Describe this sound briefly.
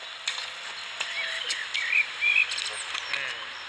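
Radio-controlled Liebherr R944B model hydraulic excavator working, its pump and drives whining in steady tones that shift in pitch as it digs and swings, with sharp clicks and knocks. Birds chirp throughout.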